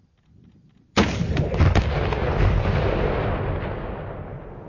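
An 84 mm AT4 recoilless anti-tank launcher fired once from the shoulder: a sudden loud blast about a second in, a few sharp cracks close behind it, then a long rumble that slowly dies away.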